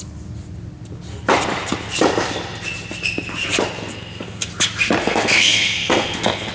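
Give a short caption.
Tennis being played on an indoor hard court: racket strikes on the ball and ball bounces, with sneakers squeaking and scuffing on the court surface.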